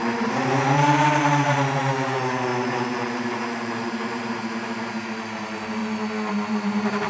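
Motors and propellers of a 7-inch FPV quadcopter in flight, heard from the drone's own camera: a steady buzzing whine. Its pitch rises about half a second in as the throttle comes up, eases down over the next few seconds, and climbs again near the end.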